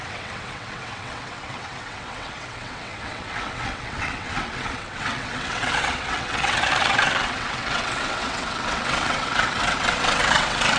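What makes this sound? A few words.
train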